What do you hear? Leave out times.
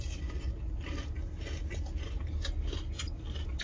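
Irregular crisp crackles and scrapes from crunchy fried chicken being cut with a knife and fork and eaten, over a steady low hum.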